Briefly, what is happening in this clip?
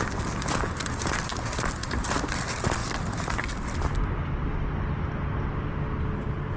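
Footsteps and a pack donkey's hooves on a gravel track, an irregular run of steps and stone clicks.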